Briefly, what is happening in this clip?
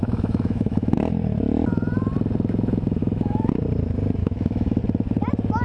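Honda CRF50F mini dirt bike engine running steadily while ridden.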